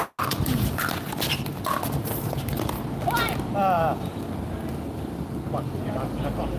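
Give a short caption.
Pickleball paddles striking a plastic ball in a rally.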